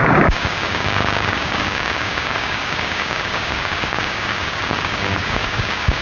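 Steady surface hiss with scattered faint crackles and ticks from an old newsreel's optical film soundtrack. The loud preceding sound cuts off at a sharp click less than half a second in.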